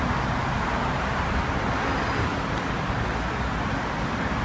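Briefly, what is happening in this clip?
Steady traffic noise from a busy city street, with cars and buses running on the road alongside the sidewalk.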